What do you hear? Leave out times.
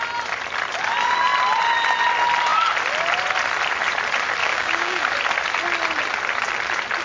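Audience applauding at the curtain call, with scattered shouts and cheers over the clapping.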